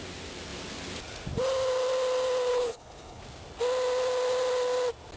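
Handmade ceramic ocarina blown in two long held notes on the same pitch, each a little over a second, about a second apart.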